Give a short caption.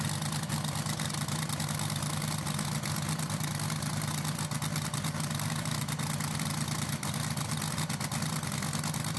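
Supercharged nitromethane-fuelled front-engine dragster engine idling with a loud, steady cackle through open zoomie headers, not revved.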